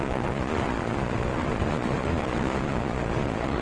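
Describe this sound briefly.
Steady, loud wind rush on the microphone of a moving motorcycle, with the motorcycle's engine humming faintly underneath.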